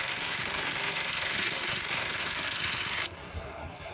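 Belarus 510 tractor's diesel engine running steadily close by, with the potato planter hitched behind. It cuts off abruptly about three seconds in, leaving a quieter, more distant engine sound.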